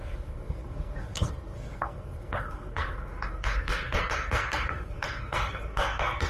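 Chalk tapping and scratching on a chalkboard as words are written. The taps are sparse at first, then from about two and a half seconds in they come as a quick run of sharp taps with short scrapes.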